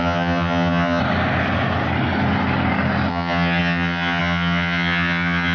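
A New Holland self-propelled forage harvester chopping standing maize for silage. Its engine and chopper run with a steady drone and a rushing noise over it, without let-up.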